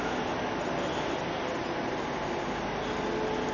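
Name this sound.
fire engine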